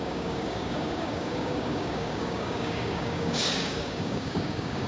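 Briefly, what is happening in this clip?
São Paulo Metro train pulling out of the platform, its traction motors whining upward in pitch as it gathers speed over a steady rumble of wheels on rail.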